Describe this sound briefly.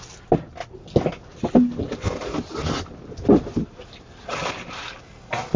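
Foil trading-card pack wrappers crinkling and crunching as they are handled and crumpled, in irregular rustles with a few sharp clicks and knocks.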